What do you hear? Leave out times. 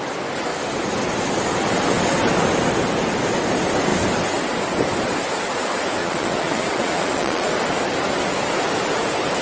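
Ocean surf.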